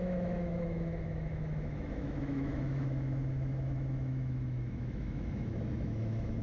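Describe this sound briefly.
Motorcycle engine pulling uphill on a winding road. Its note rises and falls with the throttle and drops suddenly a few times at gear changes, over a steady rush of riding noise.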